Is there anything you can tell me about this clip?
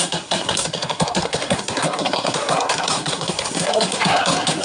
Sound effects > Other
Don't mind the background noises this house has more than 1 person anyways keyboard pressing noise and keyboard sounds from Logitech well i forgot the model but it says K400r on the back